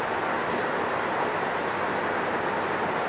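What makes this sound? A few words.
stream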